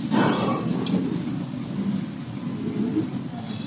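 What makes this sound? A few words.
animal chirp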